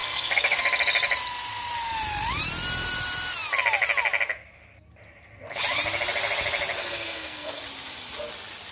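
Electric hand drill boring into a wooden dowel. The motor whine rises and falls in pitch with trigger and load, stops for about a second midway, then starts again and slowly runs down.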